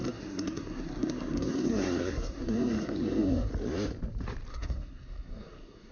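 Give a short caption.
Yamaha YZ250 two-stroke dirt bike engine revving hard in rising and falling bursts as it is ridden at a log.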